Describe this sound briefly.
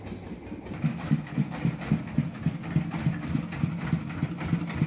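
A homemade three-wheeled công nông cart's single-cylinder diesel engine chugging as it drives up.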